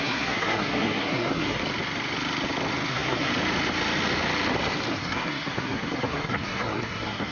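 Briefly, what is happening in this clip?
Royal Enfield Himalayan single-cylinder motorcycle engine running steadily while being ridden, under a continuous rushing road and air noise.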